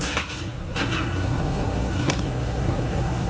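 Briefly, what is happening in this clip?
Hands working a plastic mixing bowl and utensils while mixing dough.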